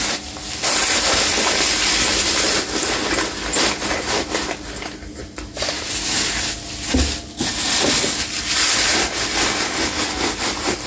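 Rustling and crinkling as a handbag is handled, turned over and searched inside, with a single sharp knock about seven seconds in.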